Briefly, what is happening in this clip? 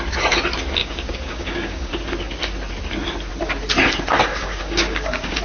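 Close-up eating sounds: a steel fork clinking and scraping on a stainless steel plate, with chewing and other mouth sounds from someone eating spicy black bean noodles and boiled eggs.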